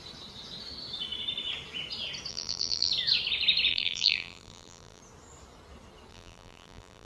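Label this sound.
animal calls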